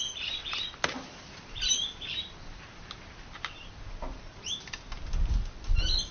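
Bird calling: short phrases of rising chirps, repeated every second or two. A few light clicks and a low rumble near the end, the loudest part, from hands working in the bonsai pot's soil.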